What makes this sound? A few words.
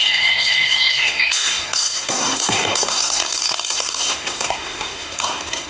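toy ball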